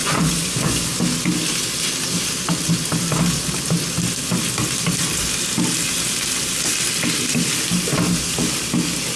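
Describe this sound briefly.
Raw shrimp and diced red onion sizzling steadily in oil and butter in a skillet.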